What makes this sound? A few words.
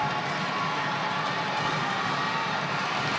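crowd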